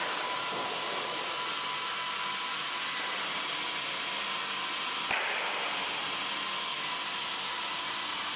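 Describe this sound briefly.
Fimaksan multi-blade circular log saw running and ripping a log into boards: a steady, loud sawing noise, with a few sharp knocks of wood on the machine.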